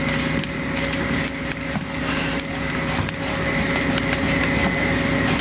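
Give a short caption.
A wood-frame house fire burning, with irregular crackling and popping over a steady engine drone from the fire apparatus running at the scene.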